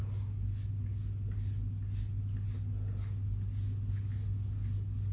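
Pastry brush stroking beaten egg onto a sheet of puff pastry: soft, even swishes about two to three a second, over a steady low hum.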